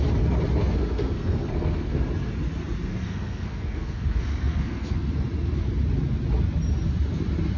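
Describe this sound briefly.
City tram running along its rails.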